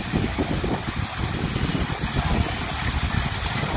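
Water of the Neptune Fountain splashing steadily into its basin, an even rushing noise with no breaks.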